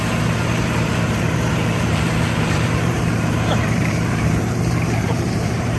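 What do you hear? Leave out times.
John Deere 9860 STS combine running steadily while harvesting soybeans: a constant diesel engine hum under the wide noise of the threshing machinery.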